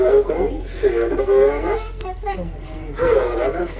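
Speech: a high-pitched voice talking in Spanish, over a steady low hum.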